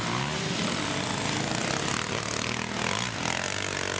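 Several off-road dirt bike engines revving hard, each pitch rising and falling as the riders open and close the throttle. The engines overlap at different speeds.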